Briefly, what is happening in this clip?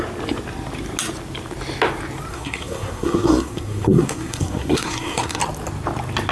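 People eating steamed momos: wet chewing and mouth sounds, with scattered sharp clicks of chopsticks against steel plates and a sip of drink from a steel tumbler.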